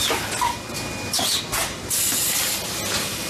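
Fully automatic PET bottle blow moulding machine running: a steady mechanical clatter broken by several short, sharp hisses of compressed air venting.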